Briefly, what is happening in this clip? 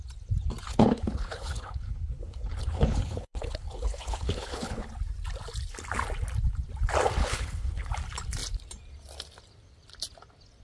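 Water splashing and sloshing in irregular bursts.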